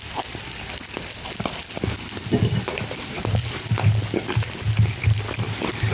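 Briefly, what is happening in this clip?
Close-miked chewing and mouth sounds of a person eating: many small crackling clicks over a steady hiss.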